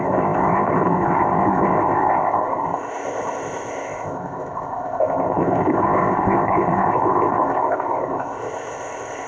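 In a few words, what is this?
scuba regulator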